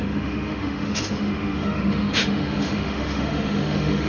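Multiple-unit diesel locomotives passing with a steady engine drone, broken by three short hisses about one, two and a half, and three seconds in.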